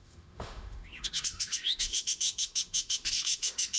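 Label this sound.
budgerigar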